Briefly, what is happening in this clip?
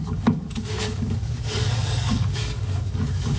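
Scraping and rubbing handling noise with scattered small clicks as a tie rod end and other steering parts are fitted loosely by hand.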